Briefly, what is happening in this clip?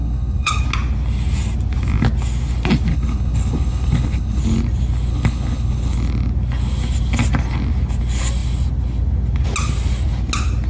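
Short, sharp high squeaks from two pugs at play, a fawn pug mouthing a black pug puppy.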